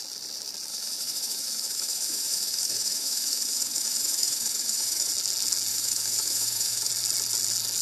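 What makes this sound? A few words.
hiss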